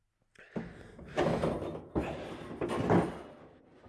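A perforated stainless-steel screen is lifted up from the floor of a plastic tank, scraping and rattling against the tank. There is a sharp knock about three seconds in.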